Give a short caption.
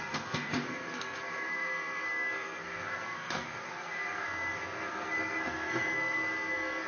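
Duplex soap plodder's 2 HP single-phase electric motor running steadily with a whine while it extrudes a soap bar.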